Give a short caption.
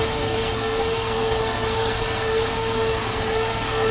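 Soilmec CFA piling rig running steadily as its rotary head drives the continuous flight auger into the ground: a constant engine and hydraulic drone with a steady high whine over it.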